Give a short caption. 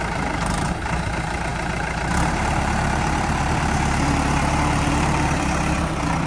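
JCB 3DX backhoe loader's diesel engine running as the machine is driven and its loader worked.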